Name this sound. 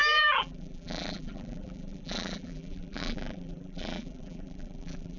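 cat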